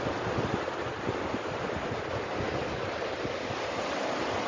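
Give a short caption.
Small sea waves breaking and washing up a sandy beach in a steady rush of surf that swells now and then. Wind buffets the microphone.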